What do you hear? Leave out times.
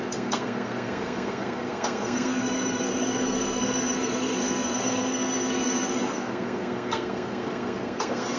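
Power wheelchair seat-tilt actuator motor running with a steady hum. It runs in three stretches.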